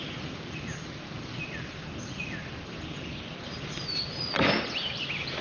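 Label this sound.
axe impact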